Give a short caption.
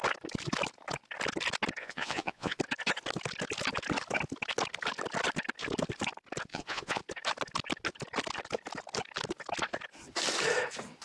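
Rapid, continuous clatter of cut firewood chunks knocking together as they are tossed off the bucking table into a wooden-sided trailer.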